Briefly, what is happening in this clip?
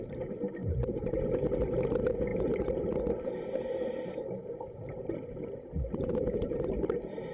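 A scuba diver breathing through a regulator underwater.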